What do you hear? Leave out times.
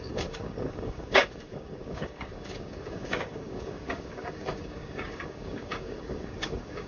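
Sailboat's inboard diesel engine running at low speed while backing.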